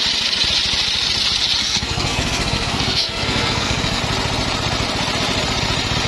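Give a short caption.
Engine-driven homemade circular sawmill running steadily.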